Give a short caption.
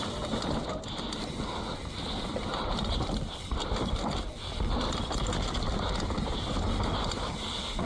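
Mountain bike descending a dirt forest trail at speed: tyres running over dirt and dry leaves, with the constant rattle and clatter of the bike's chain and frame over bumps.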